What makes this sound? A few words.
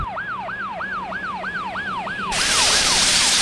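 police siren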